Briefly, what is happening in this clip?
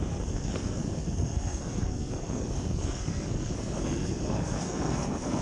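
A snowboard sliding and scraping over packed snow during a run, mixed with steady wind rushing over the microphone.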